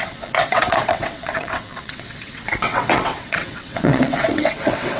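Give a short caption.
Box cutter blade cutting through a thin plastic bottle: an irregular run of sharp clicks and scratchy scrapes as the blade works along the cut line.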